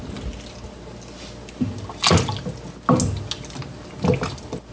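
Pig's trotters being dropped into a stainless pot of dashi broth and pressed down by hand, giving a few sudden splashes and plops, the loudest about two and three seconds in.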